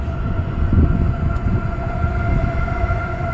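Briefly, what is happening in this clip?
Istanbul metro train on the bridge line.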